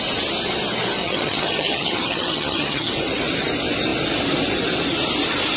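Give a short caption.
Large jet aircraft's turbofan engines running loud and steady close by, a faint high turbine whine over a dense rush of noise, as the plane moves along the runway.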